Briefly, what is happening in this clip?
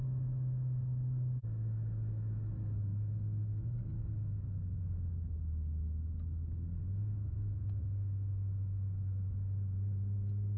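Turbocharged 2.0 L four-cylinder of a tuned Mitsubishi Lancer Evolution X, heard from inside the cabin as it accelerates away.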